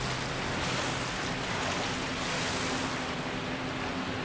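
Floodwater rushing and sloshing across a bathroom floor: a steady churning wash of water noise with a faint low hum under it.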